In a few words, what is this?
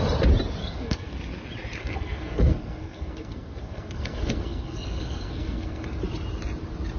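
car door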